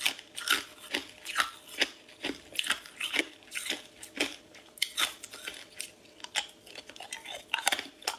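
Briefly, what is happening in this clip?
Hard ice cubes being bitten and crunched between the teeth, close to the microphone.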